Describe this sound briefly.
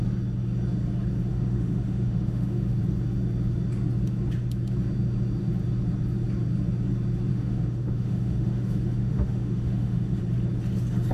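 Steady low mechanical hum with a few light clicks and knocks.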